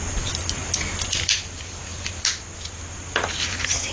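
A few sharp plastic taps and clicks as a small ink pad is dabbed onto a clear acrylic stamp block and the block is handled. There are about five separate clicks, the two loudest near the middle.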